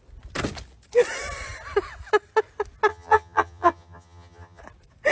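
A woman laughing: a drawn-out first 'ha', then a quick run of short 'ha' bursts about four a second, with another voiced sound near the end.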